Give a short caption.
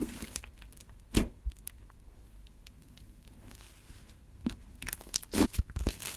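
Thick DIY clay slime being pressed, folded and squeezed by fingers, giving off irregular sharp pops and clicks from trapped air.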